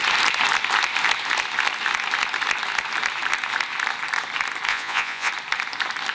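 Audience applauding: many people clapping their hands, a dense, continuous run of claps.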